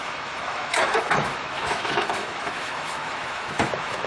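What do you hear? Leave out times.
Chalk-making machine mould knocking against a wooden crate as it is handled and lifted out.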